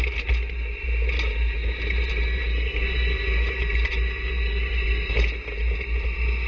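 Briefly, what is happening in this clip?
John Deere 1026R sub-compact tractor's three-cylinder diesel engine running steadily under load as its front snow pusher scrapes along and shoves a pile of snow.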